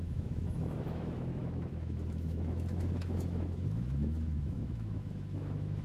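Nissan S13 Silvia's engine at low revs as the car rolls slowly, heard from inside the car: a steady low drone, with one brief rise and fall in revs about two-thirds of the way through.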